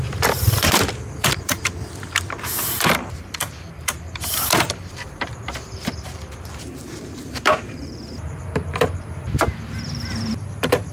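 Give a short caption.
Worx Pegasus folding work table being unfolded and set up: a series of sharp plastic clacks and latch snaps.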